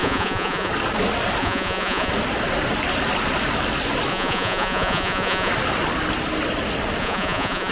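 Indoor swimming pool water splashing and lapping at the pool edge as a swimmer swims front crawl toward the wall: a steady wash of water noise.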